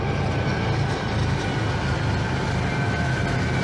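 Several diesel-electric freight locomotives passing at the head of a long container train, with a steady low engine rumble.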